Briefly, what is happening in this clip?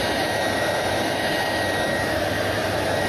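Handheld hair dryer blowing steadily on wet hair, with a thin steady whine over the rush of air.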